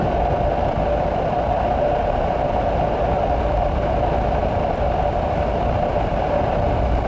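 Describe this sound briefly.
Single-cylinder motorcycle engine running at road speed, with wind rushing over a helmet-mounted microphone.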